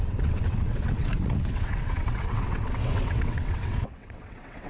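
Mountain bike riding fast down a dirt trail: wind rushing over the microphone with a low rumble of tyres on the ground and scattered clicks and rattles from the bike. About three and a half seconds in it cuts off suddenly to a much quieter hiss.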